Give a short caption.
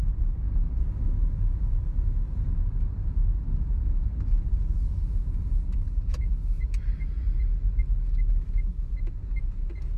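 Steady low rumble inside a car's cabin as it drives slowly over a rough dirt and gravel road, with engine and tyre noise.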